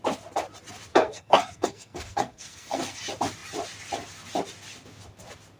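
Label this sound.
footsteps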